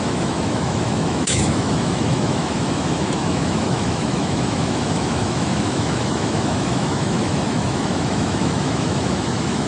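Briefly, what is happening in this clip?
Steady rush of water pouring through a dam spillway.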